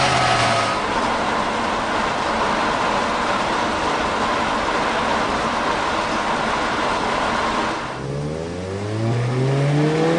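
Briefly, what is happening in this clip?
VW Golf GTI Mk8's turbocharged four-cylinder on a chassis dyno.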